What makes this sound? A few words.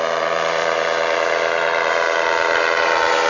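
paramotor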